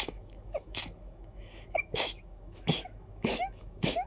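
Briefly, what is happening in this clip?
A person stifling a long fit of sneezes.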